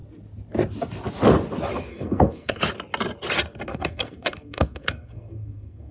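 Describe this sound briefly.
Plastic Lego plates clicking and knocking as they are handled and pressed onto a Lego build: an irregular string of small clicks.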